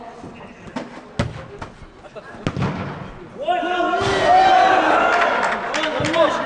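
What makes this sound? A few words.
football players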